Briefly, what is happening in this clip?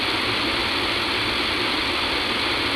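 Steady background hiss and hum of a conference-call recording line, unchanging and with no other events.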